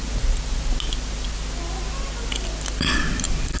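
Computer keyboard keystrokes: a few faint, scattered key clicks, then a louder run of clicks about three seconds in.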